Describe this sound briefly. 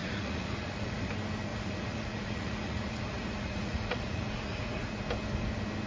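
Steady mechanical hum with several held tones. A few sharp ticks sound over it.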